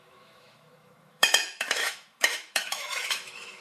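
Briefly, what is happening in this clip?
Metal spatula clinking and scraping against the pan and plate as the stir-fried pork is scooped out and served.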